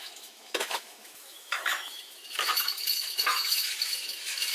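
Metal kitchenware clinking: a spoon knocking against a metal pot and metal bowls and plates being handled, about four separate sharp clinks.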